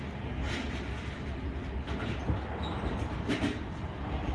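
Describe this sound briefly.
Senboku Rapid Railway 7020 series electric train running at speed, heard from inside the front cab: a steady rumble with the wheels clicking over points and rail joints.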